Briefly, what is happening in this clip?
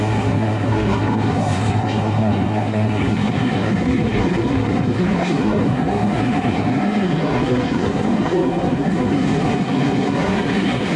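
Locomotive-hauled passenger coaches rolling past close by as the train pulls out, with a steady loud rumble of wheels on rail.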